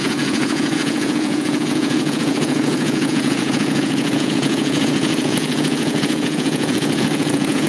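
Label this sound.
motorcycle engine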